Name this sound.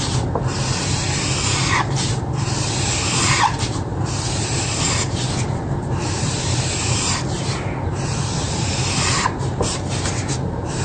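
marker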